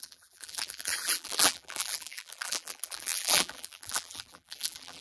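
A Panini Top Class trading-card pack's wrapper being torn open and crinkled by hand, a continuous crackly rustle with louder crinkles about a second and a half and three and a half seconds in.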